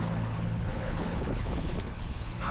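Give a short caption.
Road traffic.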